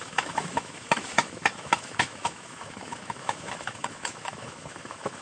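Machete hacking at a green bamboo pole: a quick, uneven series of sharp knocks, two or three a second.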